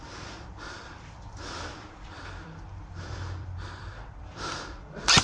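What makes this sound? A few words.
breathing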